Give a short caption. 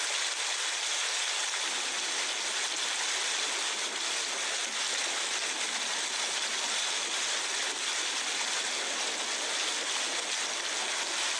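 Steady hiss of rain on a moving car, heard from inside the cabin, with the rush of tyres on the wet road.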